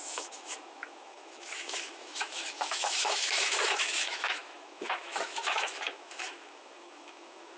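Irregular crackling rustle of a large folded paper instruction leaflet being lifted, turned over and laid flat again. The rustling stops a little more than a second before the end.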